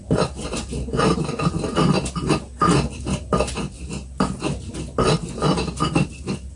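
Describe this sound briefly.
A stone pestle grinding in a stone mortar (Indonesian ulekan and cobek).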